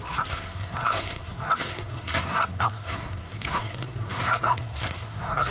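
Canada geese honking repeatedly: short, nasal honks come in irregular runs, often two or three in quick succession, a dozen or so in all.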